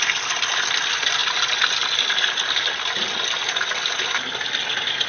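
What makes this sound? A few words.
washing machine filling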